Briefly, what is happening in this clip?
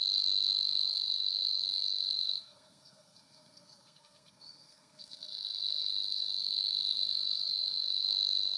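Savi's warbler singing: long, even, insect-like buzzing reels at a single high pitch.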